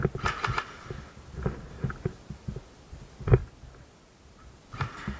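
Scattered knocks and clicks from a player's footsteps and gear moving on a concrete floor, in short irregular clusters, with one louder knock about two thirds in.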